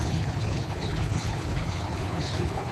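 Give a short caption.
Water trickling and splashing from a small garden fountain over a steady low rumble, with a few short high chirps scattered through.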